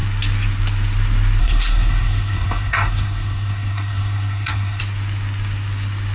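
Apple fritters frying in sunflower oil in a deep frying pan: scattered small pops and crackles from the hot oil, with one sharper click about two and a half seconds in. A steady low hum runs underneath.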